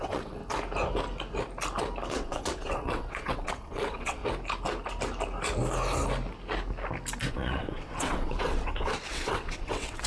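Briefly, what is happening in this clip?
Close-up eating sounds: a man chewing and crunching mouthfuls of rice, curry and fresh cucumber, with a dense run of small, sharp crunches and wet mouth clicks.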